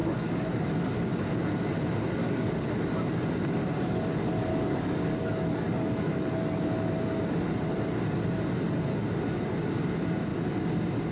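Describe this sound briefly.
Cabin noise of a Boeing 777-300ER climbing out just after takeoff, heard from a window seat over the wing: its GE90-115B engines running hard under the steady rush of air.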